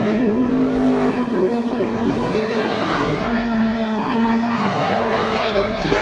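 NASCAR truck's V8 engine running hard on a qualifying lap of a half-mile dirt oval, one truck alone on the track. Its pitch dips and rises again as it goes through the turns.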